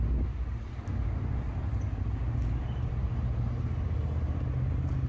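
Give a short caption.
Steady low rumble of road traffic passing nearby, with some wind on the microphone.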